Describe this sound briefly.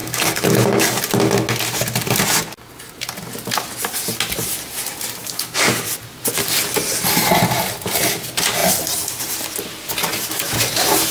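A knife slicing through packing tape along the seam of a cardboard box.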